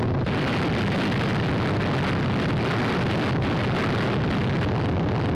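Explosion rumble boosted to full volume and heavily distorted, a steady clipped wall of noise that barely changes.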